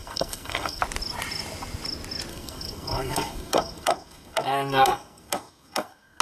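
Hammer driving a nail through wooden boards: about ten sharp blows, roughly two a second, starting about three seconds in.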